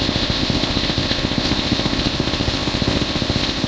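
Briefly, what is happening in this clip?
Engine-driven circular sawmill, a large sharp circular blade spinning freely with the engine running steadily.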